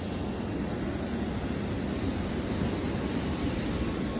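Steady aircraft noise from an airliner on the ground, an even low rumble with hiss above it.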